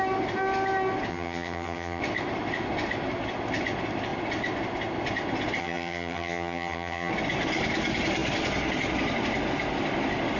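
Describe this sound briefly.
Class 26 diesel-electric locomotive on the move.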